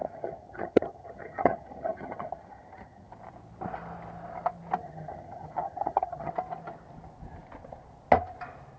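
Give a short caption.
Steel pry bar striking and levering a rusted metal A/C disconnect box off a brick wall.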